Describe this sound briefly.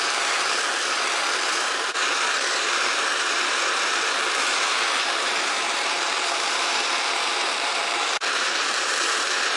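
Handheld gas torch burning with a steady hiss.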